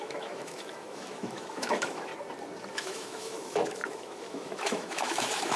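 Water sloshing against a boat hull as a landing net is worked alongside, with a few knocks and one sharp knock about three and a half seconds in. Splashing builds near the end as a hooked salmon thrashes at the surface in the net.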